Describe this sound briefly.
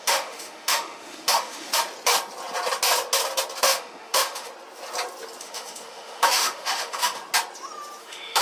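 Irregular light metallic clanks and rattles of a steel grill gate frame and sheet panel being handled and shifted.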